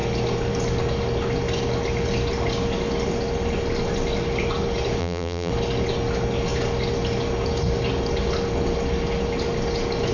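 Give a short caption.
Low steady background hiss with a constant mid-pitched hum and faint, scattered ticks; no distinct event stands out.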